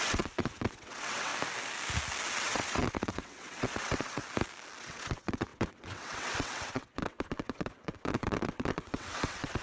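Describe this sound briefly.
Fireworks display at full pace: dense, rapid crackling and popping over a steady hiss from fountains and crackling star effects.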